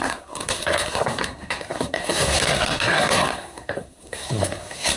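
Plastic cat-food bag crinkling and rustling as it is handled and cut open at the top with scissors.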